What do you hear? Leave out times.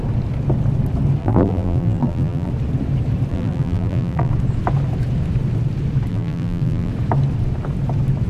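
Ship's engine running with a steady low drone under a constant rushing noise, with a few scattered sharp clicks.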